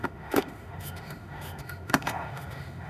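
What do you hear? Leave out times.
A few short, sharp clicks from handling a Mityvac hand vacuum pump and its gauge on an engine-mount vacuum hose.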